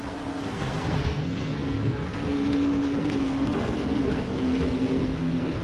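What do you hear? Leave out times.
Racing jet ski engines running hard offshore, their pitch rising and falling as they speed along and turn.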